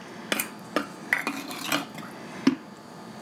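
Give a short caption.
A plastic measuring cup knocking and scraping against a glazed stoneware slow-cooker crock as cooking liquid is scooped out.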